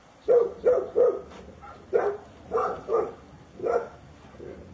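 A dog barking, about seven sharp barks in uneven groups of two or three, stopping about a second before the end.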